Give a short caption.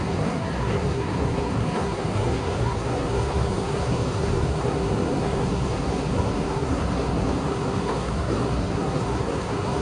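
Fast river water rushing steadily through the Eisbach standing surf wave, a constant heavy rumble of white water with no breaks.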